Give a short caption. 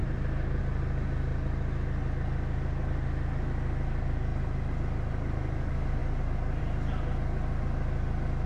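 A few sharp clicks and knocks.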